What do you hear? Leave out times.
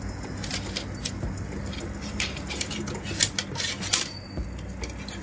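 PE plastic rattan strands being woven by hand: irregular rustling, clicks and sharp taps of the stiff plastic strands against each other and the basket frame, over a steady low hum.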